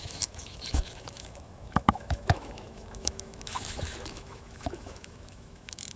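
Scattered sharp clicks and taps of hands working a fly rod, reel and line while fighting a hooked peacock bass.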